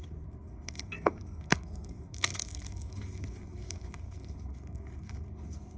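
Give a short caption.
A soap-soaked block of gym chalk squeezed and crushed by hand on a ceramic plate: soft crumbling and crunching, broken by about ten sharp clicks and snaps as pieces break off or knock against the plate.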